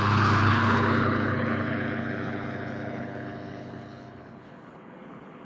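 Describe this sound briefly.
Paramotor trike engine running at high power through the takeoff roll and climb-out, a steady propeller-engine drone.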